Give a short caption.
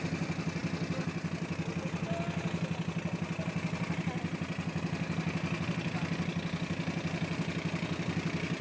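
Engine of a motorized outrigger boat (bangka) running steadily under way, a constant hum with a rapid, even beat.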